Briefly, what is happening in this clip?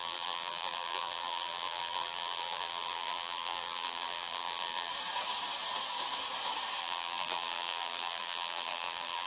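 Large sawmill band saw running steadily, its blade cutting through timber: an even hiss with a steady whine.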